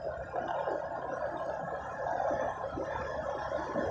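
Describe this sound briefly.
Motorcycle on the move: steady engine and road noise with wind rumble on an on-board microphone.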